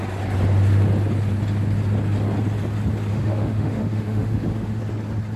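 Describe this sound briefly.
Snowmobile engine running steadily under way, heard from on board, with a rushing of track, snow and wind on the microphone.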